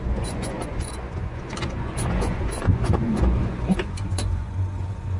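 Scattered light clicks and taps of a gloved hand fitting wire connectors and handling small metal parts on engine-bay wiring, with a low background hum.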